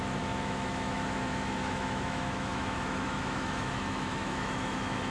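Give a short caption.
Tractor engine running steadily, heard from inside the cab as a constant hum.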